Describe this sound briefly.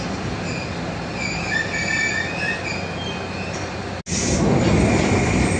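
Inside a Kanto Railway Joso Line diesel railcar.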